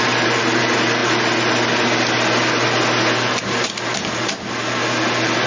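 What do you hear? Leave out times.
Steady hum of a running fan motor.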